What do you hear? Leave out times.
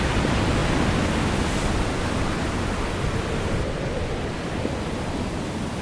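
Steady rushing of a waterfall: an even, unbroken wash of noise with a heavy low rumble underneath.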